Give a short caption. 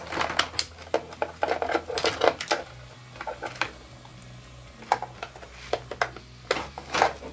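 Irregular clicking, tapping and rustling of plastic parts and wires being handled: cable bundles are threaded through a black plastic toothed turret ring. The handling comes in two busy stretches, over a faint low steady hum.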